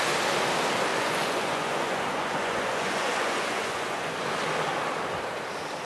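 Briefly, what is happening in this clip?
Sea waves washing ashore, with wind noise on the microphone.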